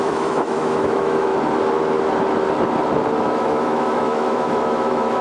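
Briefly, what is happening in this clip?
200 hp Mercury Optimax inboard jet boat engine running steadily while the boat is under way, over an even hiss.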